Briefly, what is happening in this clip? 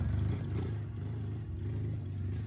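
An adventure motorcycle's engine revs hard under heavy throttle as it climbs a steep, rough uphill.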